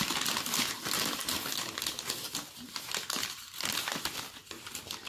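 Newspaper being unwrapped by hand, crinkling and rustling in irregular crackles that thin out about halfway through, with a few sharper crackles near the end.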